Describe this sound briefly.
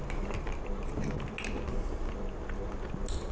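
Close-miked chewing of a raw oyster: soft, wet mouth sounds with a few small clicks.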